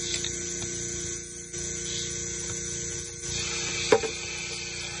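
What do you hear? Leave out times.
Portable electric milking machine's vacuum pump running with a steady hum. A few sharp knocks and clicks come from the metal teat cups and claw as they are handled and put on the cow's teats.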